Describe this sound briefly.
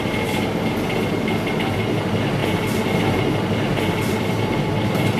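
Steady supermarket background hum with a thin high tone, from refrigeration and store machinery, with faint rustles now and then.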